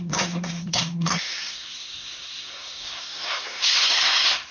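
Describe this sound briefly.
Short bursts of compressed air from a blow gun, hissing as it clears loose sand around the pattern in the rammed casting sand.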